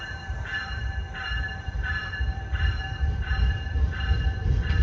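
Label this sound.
train bell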